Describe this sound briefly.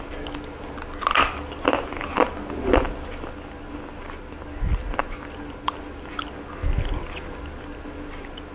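Thick slate pencils being bitten and chewed: irregular sharp crunches and crackles.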